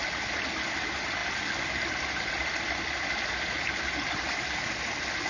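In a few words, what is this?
stream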